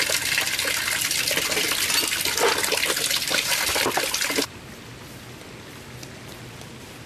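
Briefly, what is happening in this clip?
Falling water: a steady hiss of rain or water.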